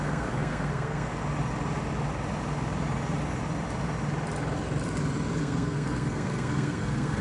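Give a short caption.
The engine of a heavy road-paving machine runs steadily at a constant low hum.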